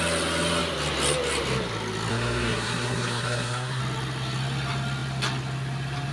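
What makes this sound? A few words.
dump truck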